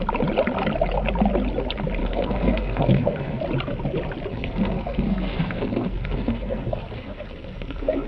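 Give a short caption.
A hand swishing through shallow flowing water, making irregular small splashes and trickles.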